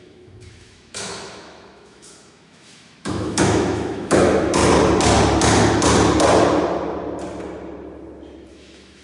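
Wooden-handled hammer striking the top edge of a hung wooden door: a single knock about a second in, then a quick run of blows, about three a second, from about three seconds in to about seven, ringing on in the bare room.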